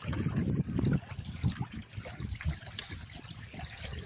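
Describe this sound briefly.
Water lapping and slapping against the hull of a sailing canoe under way in choppy water.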